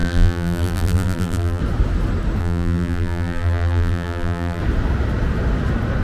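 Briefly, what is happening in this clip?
City street ambience: a steady hum of traffic and passing cars.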